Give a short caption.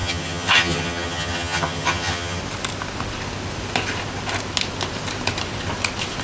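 Paper sticker sheet being rolled and flexed between the fingers while picking at a sticker that won't lift.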